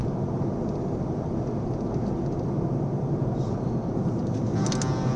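Steady low rumble of tyre, engine and wind noise heard from inside a car driving on a highway, with a few sharp clicks about four and a half seconds in.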